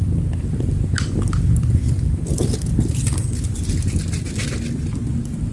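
Small wood campfire burning faintly, with scattered sharp crackles and pops, one louder about a second in.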